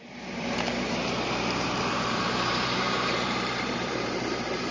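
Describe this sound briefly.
Valtra BM100 tractor's diesel engine working under load as it pulls a 40-disc offset disc harrow through dry stubble, with the steel discs rattling and scraping through the soil.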